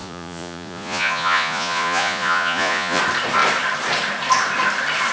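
Hot sparge water splashing and trickling through the grain bed during sparging. It starts about a second in, after a low steady hum, and keeps going.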